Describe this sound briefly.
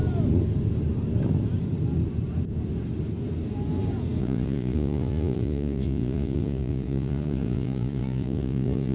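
Sport motorcycle engines running and revving as riders hold wheelies, with a crowd talking over them.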